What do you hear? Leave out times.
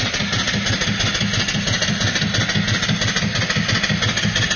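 Homemade vertical steam engine, 3-inch bore and 4-inch stroke, running steadily under load, its exhaust steam venting straight into the open air in rapid, even chuffs over a loud steam hiss.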